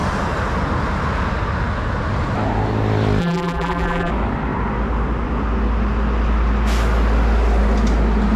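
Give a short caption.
Road traffic with diesel container semi-trucks passing one after another, their engines droning under steady tyre noise, with cars and motorbikes among them. The engine note shifts as each truck goes by.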